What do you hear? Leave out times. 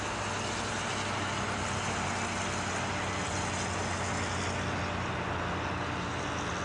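Steady low drone of diesel engines and road traffic, with a few held engine tones running throughout.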